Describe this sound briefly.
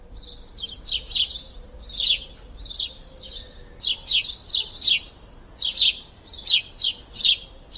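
Small birds chirping.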